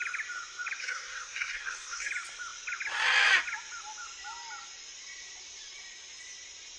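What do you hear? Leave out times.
Rainforest ambience of many birds calling: a rapid run of repeated high notes pulses on and off over assorted chirps and whistles.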